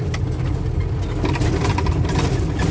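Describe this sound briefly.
Mack truck's diesel engine running, heard from inside the cab while driving over a badly damaged road, with frequent rattles and knocks from the jolting cab.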